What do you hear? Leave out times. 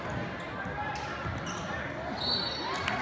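A basketball bouncing on a hardwood gym floor during live play, amid shouting from players and the crowd in a large echoing gym.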